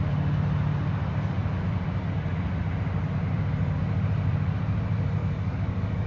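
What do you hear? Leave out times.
A steady, unbroken low engine drone with a light hiss above it.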